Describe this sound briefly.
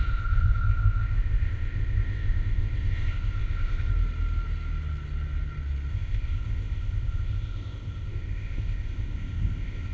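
Off-road vehicle engine running on a dirt trail ride, its note rising and falling with the throttle.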